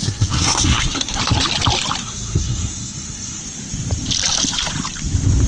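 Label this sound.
water splashing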